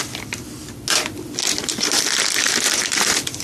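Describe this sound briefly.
Stiff plastic-laminate MRE ration pouches being handled and sorted, crinkling and crackling in quick irregular snaps.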